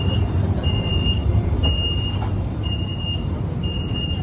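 Metro train door warning beeps: a high steady beep about once a second, each about half a second long, five times, signalling that the doors are about to close. Under it runs the train's low steady hum.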